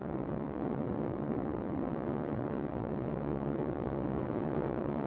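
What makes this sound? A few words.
noise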